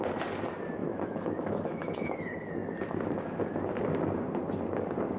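New Year's Eve fireworks and firecrackers going off all around in a continuous crackle of many sharp bangs, some close and some distant. A faint thin whistle slides down in pitch twice.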